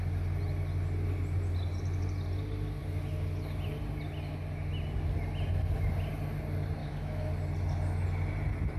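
Steady low outdoor rumble with faint, scattered bird chirps in the middle.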